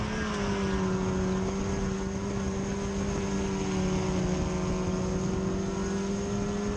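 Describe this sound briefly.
Four-cylinder engine of an IMCA Sport Compact dirt-track race car, heard from inside the cabin, running hard at high revs with its pitch slowly climbing.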